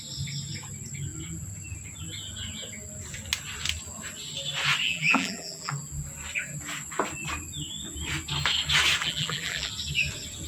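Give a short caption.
Small birds chirping and twittering repeatedly.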